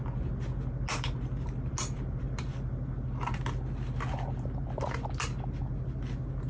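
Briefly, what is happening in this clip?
Large scissors snipping through packaging.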